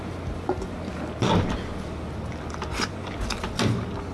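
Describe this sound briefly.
A man eating a peanut butter and jelly sandwich at close range: scattered biting and chewing noises.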